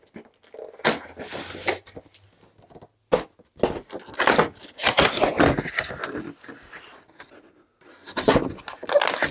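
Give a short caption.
Long cardboard shipping box being opened and handled: cardboard flaps scraping and rustling, a bagged package slid out and plastic rustling, with scattered knocks of the box on the table.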